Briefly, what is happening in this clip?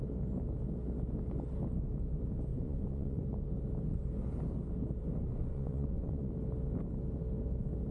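Yamaha Aerox 155 scooter's single-cylinder engine running at a steady cruise, a constant whine at one pitch over a low rumble, with wind and road noise.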